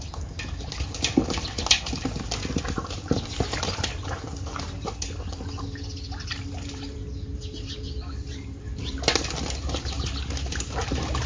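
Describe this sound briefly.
Scattered splashes and wet slaps in shallow muddy water as fish are grabbed by hand, over a constant low rumble.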